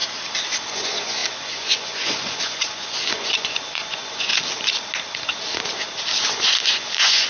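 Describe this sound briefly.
Cotton balls being packed into a Zippo lighter's metal insert with a thin metal pick: faint rustling and scratching with scattered sharp clicks of the tool against the metal.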